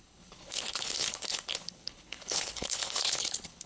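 Clear plastic bags of diamond-painting rhinestones crinkling as they are handled and turned over, in two bouts of about a second each, with small crackles.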